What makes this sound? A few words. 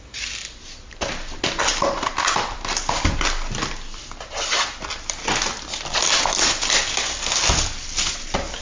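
card packs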